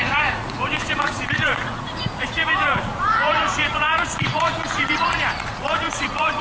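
Children's high-pitched shouts and calls across a football pitch, short cries in quick succession, with a few sharp thuds of the ball being kicked, the loudest about four seconds in.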